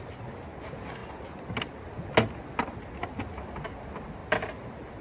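Irregular clicks and light knocks of camping gear being handled and packed, about a dozen over a few seconds, with two louder clacks, over the steady rush of the creek.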